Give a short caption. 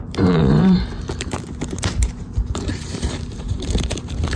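Plastic shrink wrap being torn and peeled off a VHS tape case, crinkling and crackling, with scattered sharp clicks and snaps.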